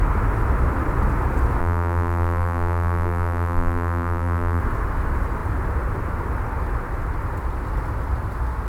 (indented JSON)
{
  "title": "Weetfeld, Hamm, Germany - Lanfermannweg",
  "date": "2014-11-23 17:37:00",
  "description": "quiet autumn fields, air traffic, the motorway about 1 km away…\nstille Herbstfelder, Flugverkehr, noch etwa 1km bis zur Autobahn…\nBefore due to meet some representatives of an environmental activist organization in Weetfeld, I’m out exploring the terrain, listening, taking some pictures…\nEin paar Tage vor einem Treffen mit Vertretern der “Bürgergemeinschaft gegen die Zerstörung der Weetfelder Landschaft”, fahre ich raus, erkunde etwas das Terrain, höre zu, mache ein paar Fotos…\n“Citisen Association Against the Destruction of the Environment”\n(Bürgergemeinschaft gegen die Zerstörung der Weetfelder Landschaft)",
  "latitude": "51.63",
  "longitude": "7.79",
  "altitude": "70",
  "timezone": "Europe/Berlin"
}